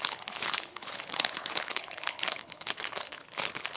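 Clear plastic bag around a unicorn squishy toy crinkling as hands handle it, an irregular run of crackles.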